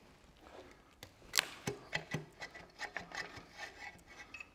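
Water manifold being worked up off its studs on a McCormick Deering engine: a run of irregular metal clinks, knocks and scraping, starting about a second in.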